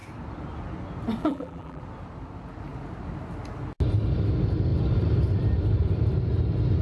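Road noise inside a moving car: a loud, steady low rumble that starts suddenly about three and a half seconds in. Before it there is quieter background with one short rising vocal sound.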